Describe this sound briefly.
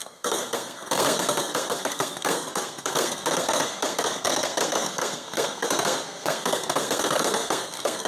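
Fireworks and firecrackers going off nonstop in a dense, rapid crackle of bangs and pops.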